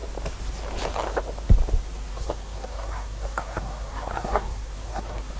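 Folding paper being handled close to the microphone: scattered crinkles and small clicks, with one low thump about one and a half seconds in, over a steady low hum.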